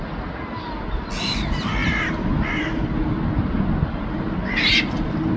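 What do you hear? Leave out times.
Gulls giving short, harsh calls, about six in all in loose clusters, over a steady low rumble.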